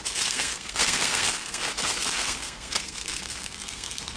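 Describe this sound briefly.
Packing paper crinkling and rustling as a boot is pulled out of its box and unwrapped, with sharper crackles now and then.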